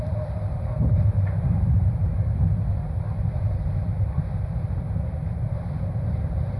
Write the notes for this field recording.
abandoned wooden warehouse. windy day. placed my contact micros on some wooden beam holding the roof.